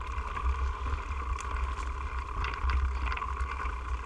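Wind buffeting a bike-mounted camera's microphone while a mountain bike rolls along a dirt trail, with steady rolling noise and a few sharp clicks and rattles from the bike over bumps.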